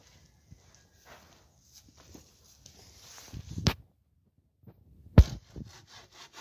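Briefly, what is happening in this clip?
Wood being sawn by hand.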